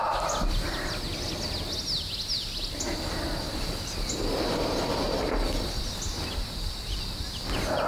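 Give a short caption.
Slow, audible ujjayi breathing through a narrowed throat.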